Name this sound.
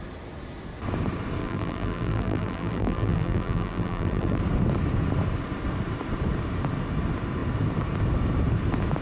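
wind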